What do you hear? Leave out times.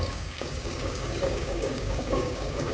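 Sliced onions frying in oil in a metal pot, sizzling steadily.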